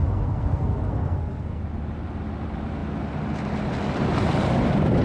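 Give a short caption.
Pickup truck driving on a dirt road.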